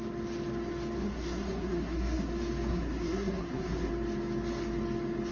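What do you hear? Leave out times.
A steady machine hum with a strong held droning tone, under soft rustling from plastic-gloved hands tossing fish fillets in cornstarch.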